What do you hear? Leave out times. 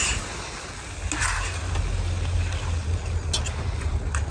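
Fish frying in a pan on a Trangia spirit burner while being stirred and broken up, the utensil clicking and scraping against the pan a few times over a faint steady hiss.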